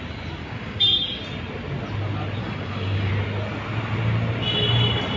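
Vehicle horns in street traffic: a short, loud high-pitched honk about half a second in, then a longer horn lasting about a second near the end, over a steady wash of traffic noise.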